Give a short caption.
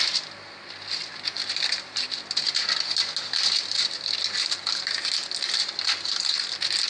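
Baking paper rustling and crinkling as hands fold it around pieces of sesame-honey bar.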